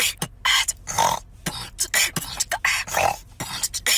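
A woman beatboxing: a quick, uneven run of sharp mouth-made percussive hits mixed with short vocal sounds.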